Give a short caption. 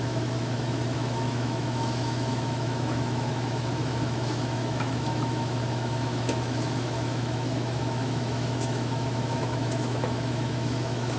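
Steady low hum in the room.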